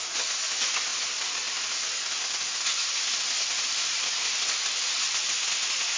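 Strips of homemade bacon-style meat sizzling gently in a hot, dry non-stick pan, frying in their own melting fat with no oil added: a steady soft hiss.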